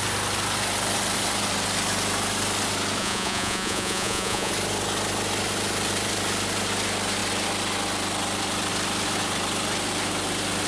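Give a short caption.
18 HP diesel engine driving a multi-blade plastic grinder, running steadily.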